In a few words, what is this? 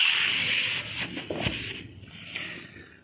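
paper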